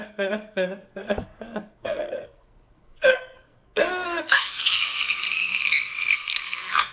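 A man laughing in short rhythmic bursts, about three a second. About three and a half seconds in, a steady harsh high noise starts and lasts about three seconds before cutting off sharply.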